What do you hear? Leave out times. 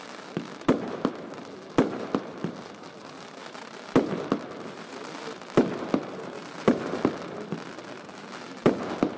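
Nico 'Time Rain' firework battery firing.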